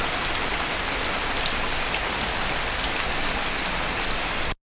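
Steady rain falling, with many single drops ticking on a hard surface. It cuts off suddenly near the end.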